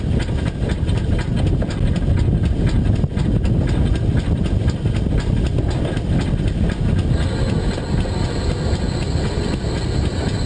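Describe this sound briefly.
Pannier tank steam locomotive running along the line, heard from the front of the engine: a steady rumble of wheels on the rails with some hiss.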